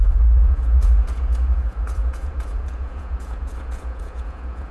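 A deck of tarot cards being shuffled by hand: a run of quick, irregular card clicks and slaps. A low thump comes at the start.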